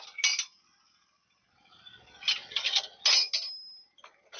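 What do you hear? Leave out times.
Clanking and knocking in several bursts as a squared log is rolled onto its side on a manual sawmill's steel bed.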